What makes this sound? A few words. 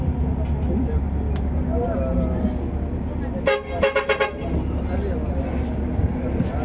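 vehicle horn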